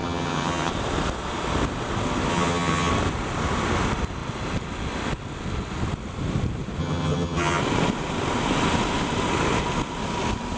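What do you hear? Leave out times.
Wind rushing and buffeting over a helmet-mounted microphone at highway speed, over the running of a Yamaha Super Ténéré's parallel-twin engine and tyre noise.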